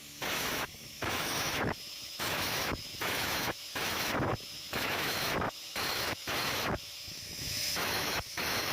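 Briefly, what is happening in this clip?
Angle grinder with a thin cut-off disc cutting a row of short notches into the rim of a steel disc.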